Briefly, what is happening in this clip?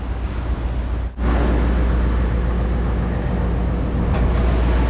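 Outrigger fishing boat's engine running steadily underway, with wind and water rushing past.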